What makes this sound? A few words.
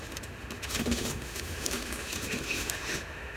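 paper wrapper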